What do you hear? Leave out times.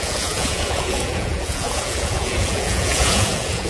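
Wind buffeting the microphone over small waves lapping at a sandy water's edge, a steady rumbling hiss.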